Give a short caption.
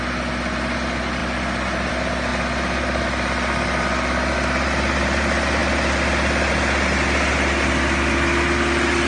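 Small garden tractor's engine running steadily under load, driving a rear-mounted flail mower through tall dry grass.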